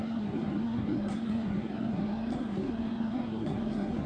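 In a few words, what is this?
scissors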